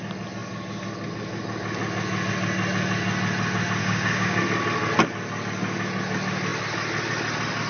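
5.9L Cummins common-rail turbodiesel idling steadily, heard from inside the truck's cab. A single sharp click sounds a little past halfway.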